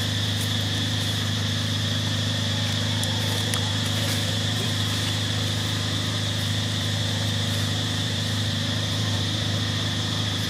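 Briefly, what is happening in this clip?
Steady outdoor ambience: a constant high insect drone over a low, even hum.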